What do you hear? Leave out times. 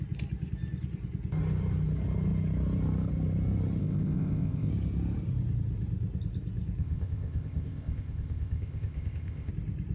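A small engine running steadily, a low drone with a fast, even flutter.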